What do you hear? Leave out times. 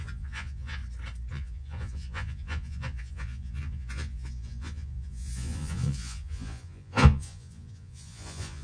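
Small metallic clicks, ticks and scrapes as transmission pan bolts are threaded in by hand on an Allison 1000 transmission pan.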